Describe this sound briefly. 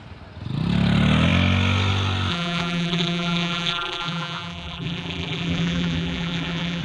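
TVS Apache RTR motorcycle's single-cylinder engine revving hard in a stationary burnout, its rear wheel spinning in loose sand. The revs rise and fall in waves.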